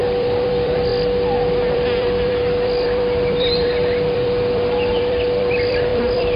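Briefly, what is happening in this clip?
A steady hum at one unchanging pitch.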